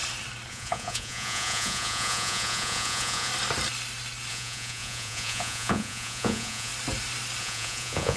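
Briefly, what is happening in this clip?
Beef steaks frying in butter in a nonstick pan, sizzling steadily, with a few sharp clicks and knocks as food is turned and added to the pan, over a steady low hum.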